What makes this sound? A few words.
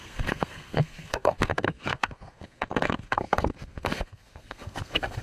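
water splash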